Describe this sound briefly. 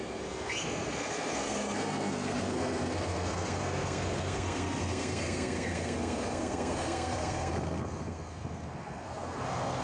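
Heavy trucks and cars passing at speed on a motorway: steady tyre and engine noise with a low drone.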